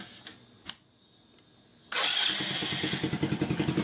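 A 125cc ATV engine running, then cutting out just after the start. After a short gap of near quiet with two faint clicks, it starts again about two seconds in and settles back to a steady idle.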